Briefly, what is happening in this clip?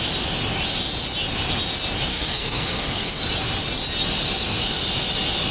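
Minmin-zemi (robust cicadas, Hyalessa maculaticollis) singing.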